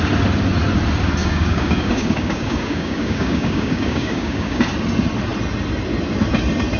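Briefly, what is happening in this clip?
Intermodal freight train rolling past: steady rumble and clatter of wagon wheels over the rails.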